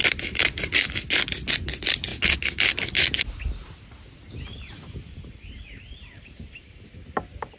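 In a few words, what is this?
bird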